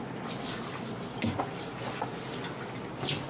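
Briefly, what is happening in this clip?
Kitchen tap water running into a sink in two spells.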